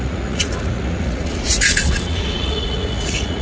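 A small, nearly empty plastic bottle shaken out over potted soil, giving a few light, scattered rattles and clicks, with a louder cluster about one and a half seconds in.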